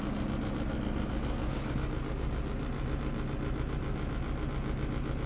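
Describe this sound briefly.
Iveco Trakker 360 concrete mixer truck's diesel engine idling steadily, heard from inside the cab.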